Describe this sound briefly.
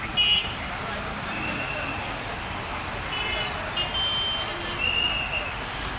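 Busy street traffic: a steady din of small engines and crowd voices, broken by short high-pitched vehicle horn toots.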